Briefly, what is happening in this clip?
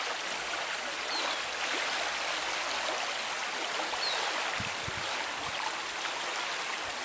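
River water flowing.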